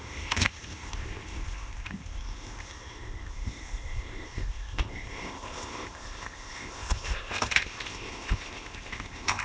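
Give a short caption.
Seawater splashing and rushing over a GoPro camera housing at board level while surfing, over a constant low rumble of water and wind buffeting the camera.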